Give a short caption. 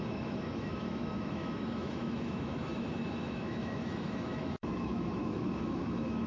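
Steady jet aircraft noise on an airport apron.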